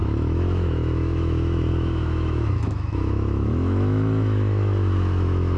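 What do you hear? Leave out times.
A motor vehicle's engine running while under way, its pitch dropping and rising again and again as it eases off and accelerates.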